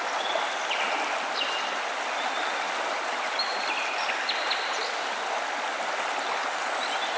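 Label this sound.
ambience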